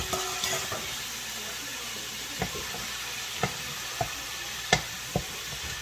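Beef and vegetables sizzling steadily in a wok as they are stir-fried with two wooden spatulas, with scattered clacks of the spatulas against the pan; the loudest knock comes about four and a half seconds in.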